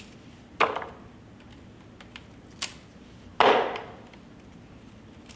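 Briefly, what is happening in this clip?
Hand cutters snipping through a bundle of bouquet flower stems to trim them to length.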